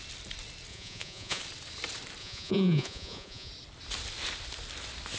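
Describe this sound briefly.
Rustling, tearing and crinkling of cut grass and leaves being handled, with scattered irregular crackles.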